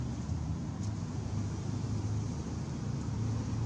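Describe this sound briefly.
Steady low outdoor rumble, even and unbroken, with no distinct events.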